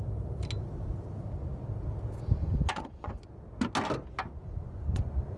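Sharp metal clinks and clicks of a socket and wrench being handled and taken off a just-loosened camshaft pulley bolt, loudest in a short clatter a little past the middle, over a steady low rumble.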